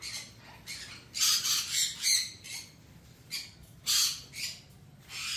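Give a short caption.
Parrot chicks squawking: many short, harsh, raspy calls in irregular runs, with short gaps between them.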